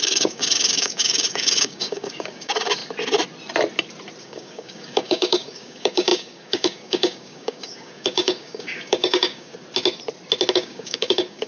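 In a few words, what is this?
chisel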